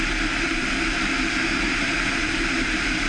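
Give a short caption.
Van's RV-7's 200 hp Lycoming IO-360 four-cylinder engine and propeller droning steadily in level cruise flight.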